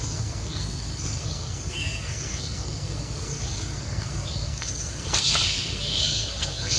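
Outdoor ambience: short, high, thin chirps repeat about once a second over a low steady rumble. A louder high rasping burst comes about five and a half seconds in and again near the end.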